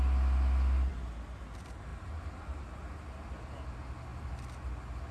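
Vehicle engine running: a loud low hum that cuts off abruptly about half a second in, then a quieter steady low rumble with a few faint clicks.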